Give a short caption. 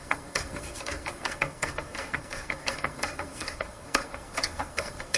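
Mounting screws of a CPU cooler bracket being turned down by hand with a screwdriver: a run of small, irregular metal clicks and ticks as the screws are tightened a few turns at a time.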